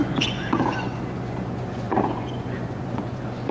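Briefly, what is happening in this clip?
A tennis rally.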